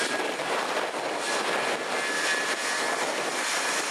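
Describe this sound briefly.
Twin jet engines of an Airbus A320 at takeoff thrust.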